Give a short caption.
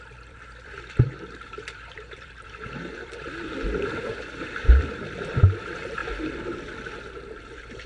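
Muffled underwater water noise picked up by a submerged camera: a steady rush of moving water and bubbles with a few dull low thumps.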